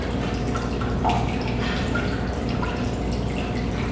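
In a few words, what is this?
water drip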